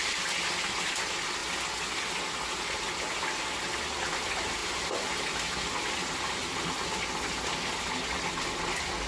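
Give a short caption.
Marinated whole fish frying in hot oil in a skillet.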